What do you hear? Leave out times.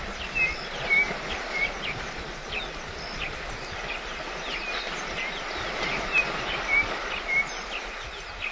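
Bush ambience.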